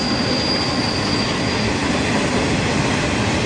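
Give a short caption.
Long freight train of grain hopper wagons rolling past: a steady rumble and clatter of wheels on rail.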